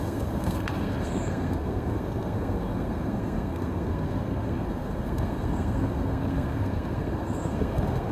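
Steady low rumble of outdoor background noise, with one sharp click about half a second in.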